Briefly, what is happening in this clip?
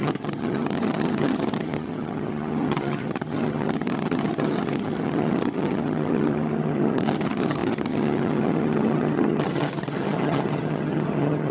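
Italian daytime fireworks: a dense, unbroken barrage of aerial shells and salutes bursting, the bangs overlapping so fast that they merge into a continuous crackling rumble.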